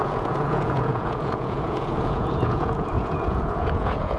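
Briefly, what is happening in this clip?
Skateboard wheels rolling over pavement with a steady rumble, broken by sharp clacks of the board.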